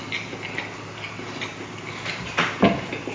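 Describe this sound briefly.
Someone eating noodles with chopsticks: faint chewing.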